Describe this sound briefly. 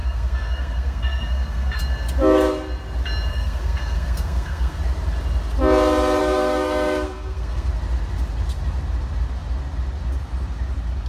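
BNSF diesel locomotive's air horn sounding the grade-crossing signal, long, long, short, long, as a double-stack intermodal freight train approaches.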